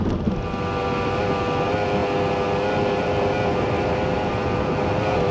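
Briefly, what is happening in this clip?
Formula 1 tunnel-hull racing powerboat's outboard engine running at speed, a steady high whine.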